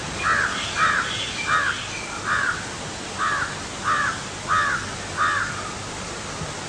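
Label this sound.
crow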